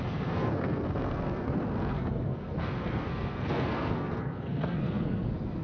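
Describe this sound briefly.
Heavy wind buffeting on the microphone in flight under a paraglider wing, over a paramotor engine running steadily.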